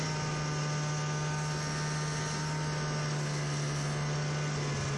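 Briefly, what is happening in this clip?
Snowmobile engine running steadily under way.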